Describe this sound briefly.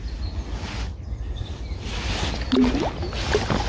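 Water sloshing and swishing in repeated surges as a pike is lowered into shallow water by hand and released.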